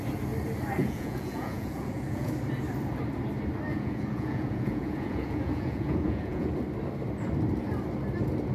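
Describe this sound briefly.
MTR M-Train electric multiple unit running at speed, heard from inside the passenger car: a steady rumble of wheels on rail with a continuous low hum.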